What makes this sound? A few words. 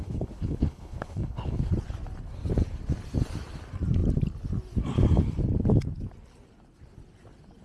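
wind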